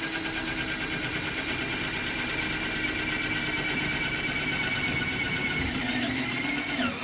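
20 V cordless drill running steadily at full speed, drilling a hole through a metal mounting bracket with a twist bit; its whine sags in pitch briefly near the end, then picks up again.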